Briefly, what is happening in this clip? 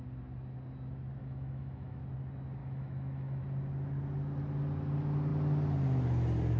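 Diesel engine of a ready-mix concrete mixer truck pulling through traffic, its note climbing slowly as it accelerates.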